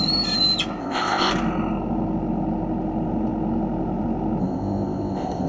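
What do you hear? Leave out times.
Manitou 745HTS backhoe loader's diesel engine running steadily under load as the backhoe arm digs and curls its bucket.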